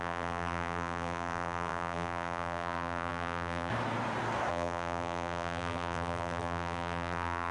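Jet airliner's engines during the landing rollout just after touchdown: a steady jet rush with a low hum under it, which drops away near the end.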